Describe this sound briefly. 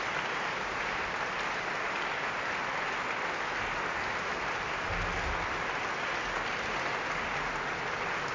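Audience applauding, starting suddenly out of silence and going on steadily, with a few low thumps.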